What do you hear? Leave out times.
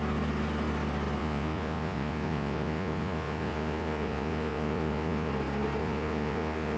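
A large engine running steadily with a low, even hum.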